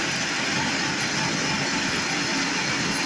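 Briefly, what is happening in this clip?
Automatic silage baler-wrapper running steadily, its rollers turning the round bale as stretch film is wound onto it, a continuous mechanical clatter and hum.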